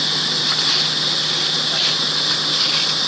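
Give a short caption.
Steady high-pitched drone of insects in the trees, with a low even hum underneath and a few faint clicks.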